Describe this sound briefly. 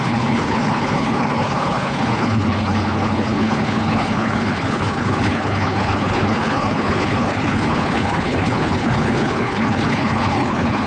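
The engine of a 1987 Ford C-Series garbage truck running as it drives, heard from inside the cab. Its note steps up and down a few times as the engine speed changes.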